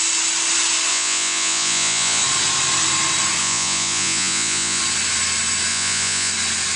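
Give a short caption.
Stand-mounted wet diamond core drill running steadily as it bores through a concrete floor slab, its motor holding one even pitch.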